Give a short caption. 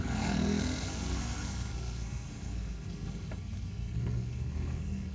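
Car cabin road noise from slow driving in traffic, with a steady low engine and tyre rumble.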